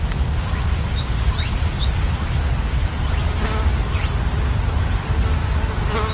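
A flying insect buzzing close to the microphone, passing about three and a half seconds in and again near the end, over a steady low wind rumble, with a few faint high bird chirps early on.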